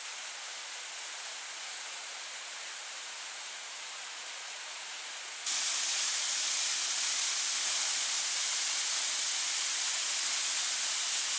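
Waterfall pouring over a rock ledge into a pool: a steady rushing hiss. It gets louder about five and a half seconds in and cuts off abruptly near the end.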